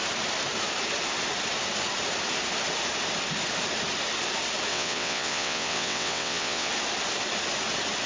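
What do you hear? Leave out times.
Waterfall: water pouring down a rock face and splashing into a pool below, a steady, loud rushing.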